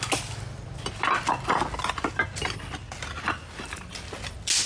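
Scattered clinks and knocks of hard objects being handled and set down, with a quick cluster about a second in and one sharp clack near the end.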